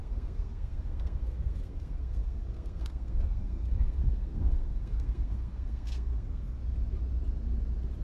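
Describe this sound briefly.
Steady low rumble of a moving passenger train heard from inside the coach.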